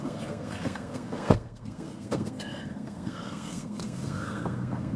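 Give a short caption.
Footsteps crunching on a gravel road.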